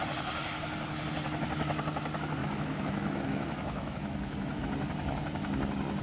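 Small helicopter flying low, its rotor blades beating rapidly and evenly over a steady engine hum.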